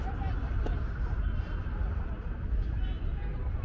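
Open-air ambience: faint voices of other people in the stone theatre, heard a few times, over a steady low rumble.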